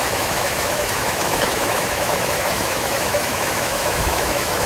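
A pond fountain spraying water, the droplets falling back onto the water with a steady rain-like splashing that does not change.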